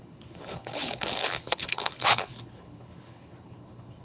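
A burst of rustling and scraping lasting about two seconds, with a few sharp crackles near its end.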